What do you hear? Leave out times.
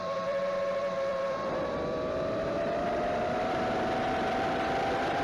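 FPV quadcopter's four 2300Kv Emax brushless motors, on a 3S battery, whining in flight over a steady rush of wind, heard from the onboard camera.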